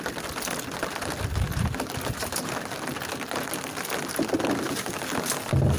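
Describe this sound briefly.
Rain pattering, a haze of many small ticks.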